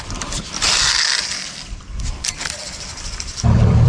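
Light clicks and handling of a baitcasting reel, with a short hiss about a second in. About three and a half seconds in, a loud, steady, low electric hum starts: a boat's trolling motor running.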